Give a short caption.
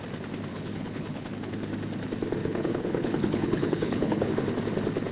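UH-1 Huey armed helicopter in flight with rapid machine-gun fire.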